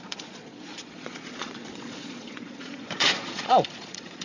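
Light crackling of movement through dry vegetation. About three seconds in there is one loud, sharp crackle. A short vocal sound falling steeply in pitch follows it.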